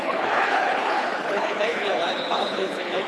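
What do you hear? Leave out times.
Many voices talking at once, overlapping and indistinct in a large gymnasium, with occasional rubber dodgeballs bouncing on the court floor.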